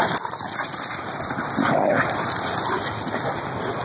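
Dogs at play, one giving a single short vocal sound about two seconds in, over faint scuffling and small clicks.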